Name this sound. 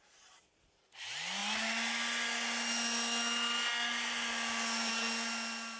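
palm sander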